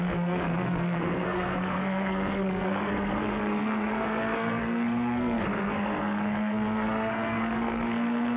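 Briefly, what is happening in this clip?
Renault Clio III Cup race car's 2.0-litre four-cylinder engine heard from inside the cabin at race pace. Its pitch climbs under acceleration and drops sharply at several quick gear changes, over a constant rush of wind and road noise.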